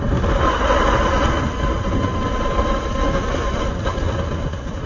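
Motorbike engine running steadily while riding at about 35 km/h, heard from the rider's seat over a low rumble of wind and road noise, with a faint steady whine.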